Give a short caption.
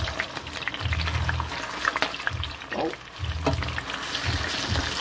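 Red snapper frying in hot oil in a frying pan, sizzling and popping with dense crackles. A metal spatula turning the fish adds occasional knocks and low thumps.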